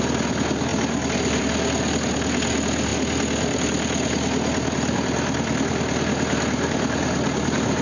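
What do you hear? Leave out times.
Leyland tractor's diesel engine running steadily under way, heard from the driver's seat close to the engine, with no change in speed or load.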